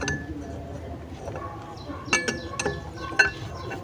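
Steel wrench and socket clinking against a Kubota combine harvester's steel track roller and its bolt as the tool is fitted: a handful of sharp metal clinks, each ringing briefly.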